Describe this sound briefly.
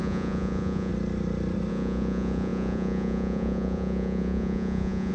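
ATV engine running steadily under way, heard from on board.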